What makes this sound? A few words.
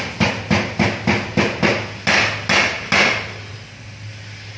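taps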